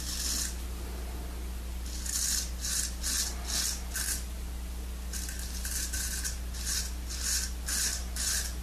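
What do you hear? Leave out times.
Gold Monkey 777 straight razor scraping through lathered stubble on the cheek and jaw.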